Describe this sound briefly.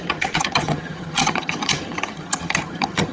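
Socket ratchet clicking as it is worked in short strokes to back out a brake caliper bolt.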